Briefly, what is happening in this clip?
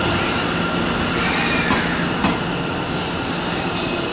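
Electric train pulling away from a station platform.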